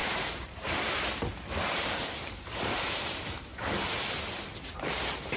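Broom sweeping a hard floor: a steady run of long swishing strokes, about one a second.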